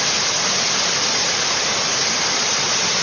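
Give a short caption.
Wide river waterfall pouring over rock ledges: a loud, steady rush of falling water.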